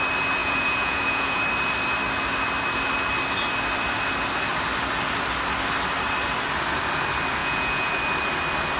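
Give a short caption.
Loud, steady engine-room roar from the ship's running STX-built MAN B&W auxiliary diesel generators, with a steady high whine throughout.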